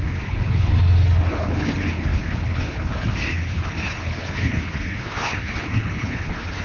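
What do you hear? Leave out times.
Freight train passing close beneath.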